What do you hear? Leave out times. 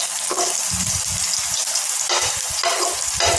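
Minced garlic sizzling in a little oil in a stone-coated frying pan.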